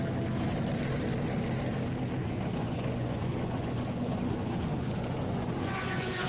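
Steady loud drone of racing engines running on the circuit, with one engine rising in pitch about five and a half seconds in as it accelerates.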